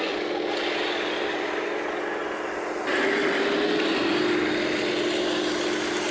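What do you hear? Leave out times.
Heng Long 1/16 Challenger 2 RC tank driving: its built-in sound unit plays a steady simulated tank engine note over the noise of its geared electric drive and metal tracks.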